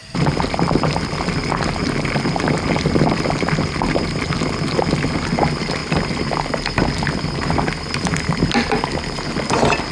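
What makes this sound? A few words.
boiling water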